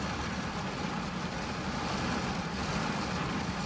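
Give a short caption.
Steady rain falling on a car's windshield and roof, heard from inside the car, with a low rumble underneath.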